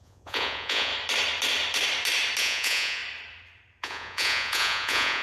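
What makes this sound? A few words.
power tool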